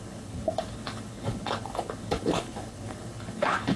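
Trading cards and their small cardboard box being handled on a table: a scatter of light taps and card clicks, then one louder knock near the end as the stack is put down.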